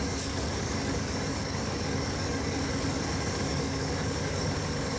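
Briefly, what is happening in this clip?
GE P42 diesel locomotive running steadily while stopped at the platform.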